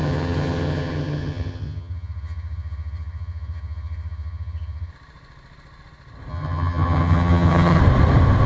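TVS Apache RR 310 motorcycle's single-cylinder engine running on the move, heard loud for about two seconds, then dropping to a faint low sound for about four seconds, then rising again to its loudest as the bike rides at highway speed.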